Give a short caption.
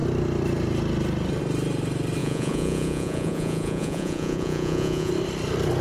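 Quad bike (ATV) engine running while it is ridden along a dirt trail, the engine note dipping and rising several times with the throttle.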